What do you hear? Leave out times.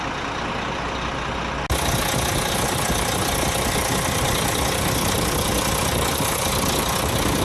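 Renault Kerax 380 DXI truck's six-cylinder diesel engine idling steadily, heard close up at several spots around the truck, including at the engine bay with its belt-driven fan and alternator turning.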